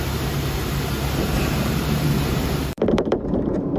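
Diesel railcar running on the Senmo Main Line: a steady engine drone and running rumble. About three seconds in the sound cuts to a different stretch, where the wheels clack over rail joints in quick pairs.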